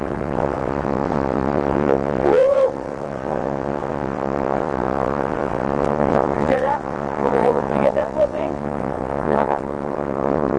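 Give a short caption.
Camcorder audio from a busy night street: indistinct voices and shouts over a steady hiss and low hum.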